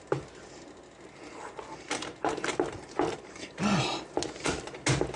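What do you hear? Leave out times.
Wooden spoon knocking and scraping against a stainless steel pot as it beats a thick, sticky egg-and-flour dough.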